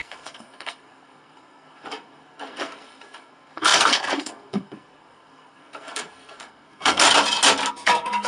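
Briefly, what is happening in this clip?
Plastic bin liner rustling and crinkling as a ferret rummages inside a wastebasket.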